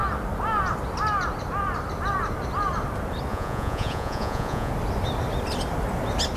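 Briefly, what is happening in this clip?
Brown-eared bulbuls calling: short repeated call notes.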